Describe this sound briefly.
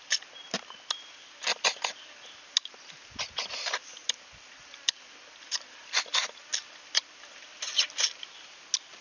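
Roasted giant river prawn shells and claws being cracked and picked apart by hand: many sharp clicks and short crackles, irregularly spaced.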